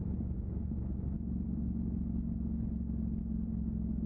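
Honda CTX700's parallel-twin engine running at a steady cruise, heard over wind noise from riding.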